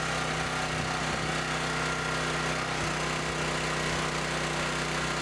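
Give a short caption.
A 37-ton hydraulic log splitter's small gas engine running steadily.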